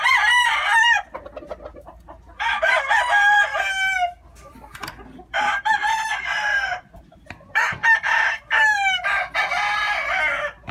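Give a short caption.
Gamefowl rooster crowing over and over.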